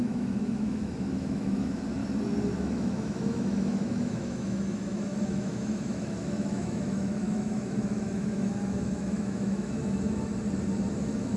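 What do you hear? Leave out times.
Rescue helicopter starting up.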